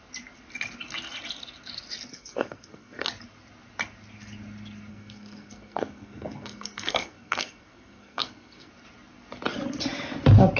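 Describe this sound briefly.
Scattered small clicks, taps and crackles of a plastic wash bottle being squeezed as sugar water is squirted into plastic fecal sample tubes.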